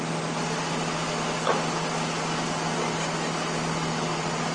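Steady mechanical hum, with a single short knock about one and a half seconds in.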